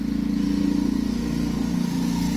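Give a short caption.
Road traffic on the street outside.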